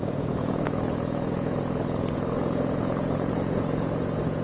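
2017 Indian Chieftain Dark Horse's air-cooled Thunder Stroke 111 V-twin running at a steady cruising speed, heard from the rider's seat as a low, even hum.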